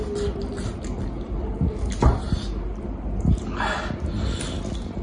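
Wet chewing and lip-smacking from a mouthful of mutton leg curry, with a few sharp smacks and the squish of meat being pulled apart by hand.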